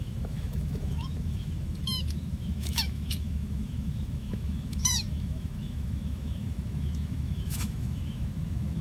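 Kitten mewing: three short, high-pitched mews a little after one and a half, two and a half and four and a half seconds in.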